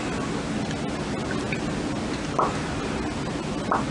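Two short, wet lip smacks about a second apart in the second half, as freshly applied lipstick is pressed between the lips, over faint room hiss.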